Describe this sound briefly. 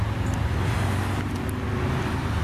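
Steady road traffic noise: a continuous low rumble of cars running on the road.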